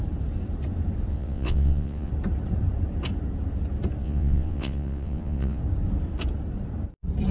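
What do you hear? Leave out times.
Car driving on a snow-covered road: a loud, steady low rumble of tyres and wind on the microphone.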